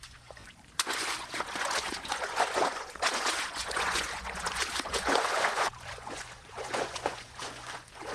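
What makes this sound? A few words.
water splashing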